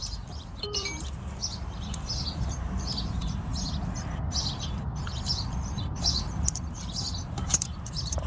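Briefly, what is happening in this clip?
Small birds chirping over and over, short quick calls, above a steady low rumble, with a few sharp small clicks from wires being handled.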